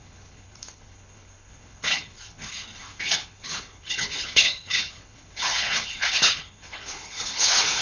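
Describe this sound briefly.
Metal gas-boiler burner tubes clinking and knocking against each other as they are handled, with a plastic bag crinkling.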